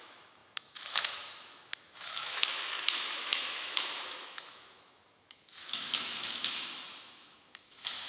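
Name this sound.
gear motor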